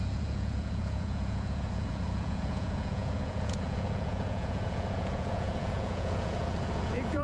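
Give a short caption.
A wood chipper's engine running steadily, a low, even drone.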